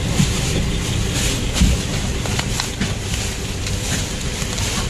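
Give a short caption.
Foam mesh fruit sleeves and tissue wrapping rustling as a hand pulls them apart, over a steady low rumble of background noise.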